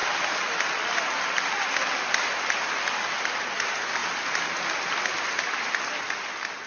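Concert audience applauding steadily, a dense patter of many hands clapping that fades out near the end.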